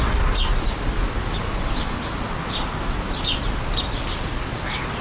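Garden birds chirping: short, high, falling chirps, roughly two a second, with a brief low rumble of wind on the microphone at the very start.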